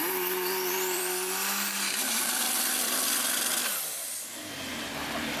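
Car engine at high revs, its pitch held steady with a step about one and a half seconds in, then falling away about three and a half seconds in as the car passes.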